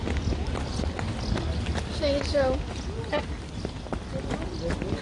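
Footsteps on a paved walkway, a string of sharp irregular clicks over a low steady rumble. A voice speaks briefly about halfway through.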